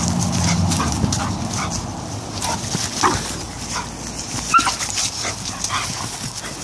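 Dogs at play, giving a scatter of short, high yelps and whines, the sharpest about four and a half seconds in.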